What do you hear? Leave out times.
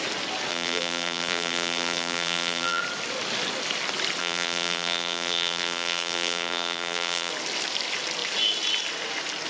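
Hot oil in a wide iron wok sizzling and crackling steadily as batter-coated bajji fritters deep-fry.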